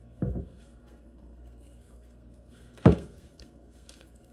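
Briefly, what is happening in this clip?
Dull knocks of a glass mixing bowl bumping on the countertop as it is tilted.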